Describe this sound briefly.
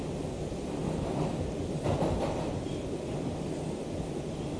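R142 subway train running on the rails, heard from inside the car: a steady rumble of wheels and running gear.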